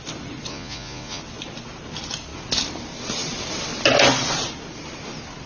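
Small plastic clicks and rustling as an ink damper and its plastic ink tubing are handled on a printhead carriage, with one louder sharp snap about three and a half seconds in.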